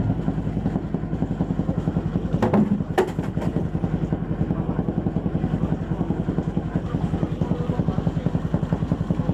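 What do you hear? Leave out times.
A boat engine running steadily close by, its firing pulses fast and even.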